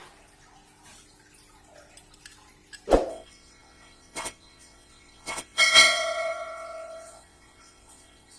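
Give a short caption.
Metal 1.9-inch RC crawler beadlock wheel parts handled and pulled apart.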